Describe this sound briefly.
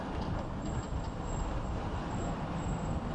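Wind buffeting the microphone and road rumble from a moving electric scooter in street traffic, a steady rushing noise heavy in the low end.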